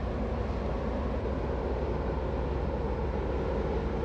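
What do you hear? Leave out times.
Large freight ship passing close by.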